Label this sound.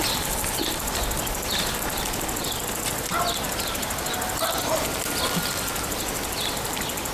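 tree branches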